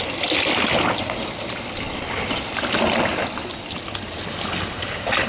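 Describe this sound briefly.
Small sea waves lapping against a concrete pier wall, with a sharper splash now and then.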